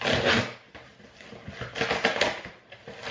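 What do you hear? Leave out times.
A package being opened and handled by hand: uneven rustling and scraping with several sharp knocks and clicks.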